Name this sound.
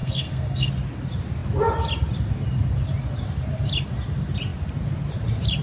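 dog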